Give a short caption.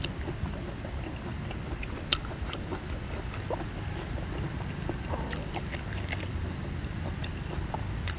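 A person chewing raw beef slices, heard close up as irregular wet mouth clicks and smacks.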